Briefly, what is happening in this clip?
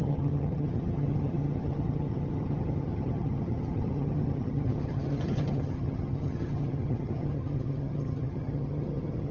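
Diesel straight-six engine of a Mercedes-Benz O 530 Citaro city bus running, its pitch shifting slowly up and down with engine speed.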